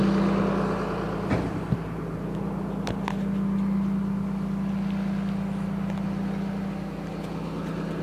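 Garbage compactor truck's engine running with a steady hum. A few short sharp knocks and clicks come about one and a half and two and a half seconds in.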